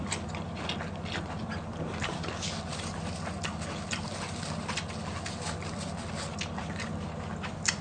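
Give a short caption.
Close-miked biting and chewing of crisp raw vegetables.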